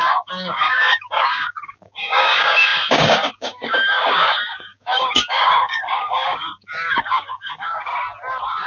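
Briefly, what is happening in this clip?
Geese honking and cackling as a flock, in bursts with short gaps.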